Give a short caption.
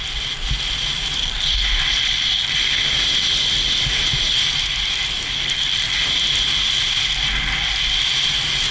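Skis hissing and scraping over snow on a downhill run, with wind rumbling on the camera microphone.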